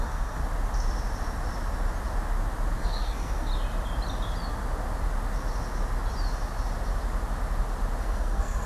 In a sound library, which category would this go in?
Soundscapes > Nature